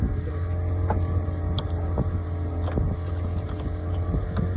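A fishing boat's motor running steadily with a low drone. Light clicks and knocks come from a gill net and its floats being handled in the boat.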